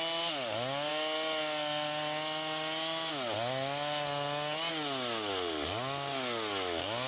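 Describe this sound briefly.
Two-stroke chainsaw cutting through timber.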